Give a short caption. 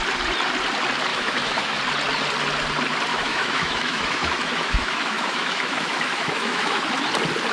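Small creek running steadily over rocks, an even rushing of shallow flowing water.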